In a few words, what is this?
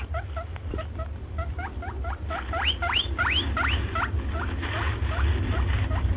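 animal squeaks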